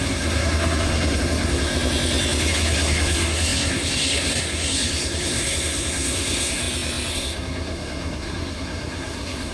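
A steady, low, pulsing mechanical hum, like an engine idling, under a hiss of water. The hiss drops away suddenly about two-thirds of the way through.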